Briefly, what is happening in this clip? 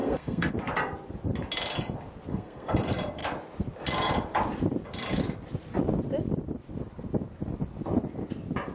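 Metal clicking and clattering of a wrench and nuts being worked onto the bolts that hold the anchor winch down to the deck.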